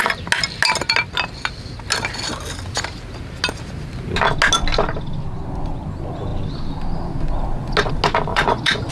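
Hatchet being tapped down through small blocks of dry wood, splitting them into thin kindling: a quick run of sharp wooden knocks and cracks that thins out, with another cluster about four and a half seconds in and a few more near the end.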